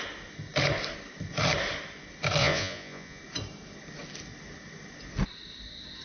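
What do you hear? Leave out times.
Knife chopping vegetables on a cutting board.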